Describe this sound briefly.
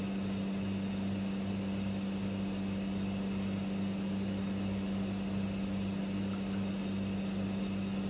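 Steady electrical hum of a running appliance, even in level.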